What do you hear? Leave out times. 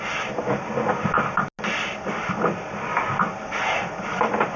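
Sewer inspection camera's push cable being pulled back through the pipe: irregular clicks and knocks over a steady rubbing noise.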